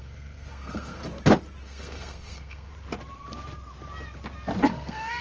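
Knocks and rattling from a van's passenger-seat base being pulled and pushed at by hand, its hidden compartment underneath sticking and refusing to open. One sharp knock about a second in is the loudest, over a steady low hum.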